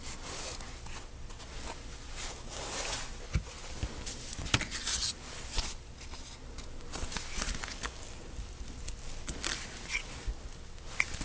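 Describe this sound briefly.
Paper crafting materials being handled on a cutting mat: card and paper rustling and sliding, with a few light clicks and knocks as items are picked up and set down.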